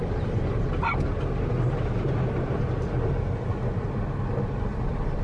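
Car engine running low and steady, heard from inside the cabin as the car moves along a dirt track, with one short dog bark about half a second in.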